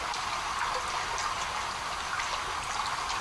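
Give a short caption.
Steady trickling of running water, with faint scattered ticks.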